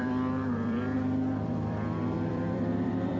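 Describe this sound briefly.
Sport motorcycle engines running steadily at road speed, with the revs sweeping sharply up and back down a few times.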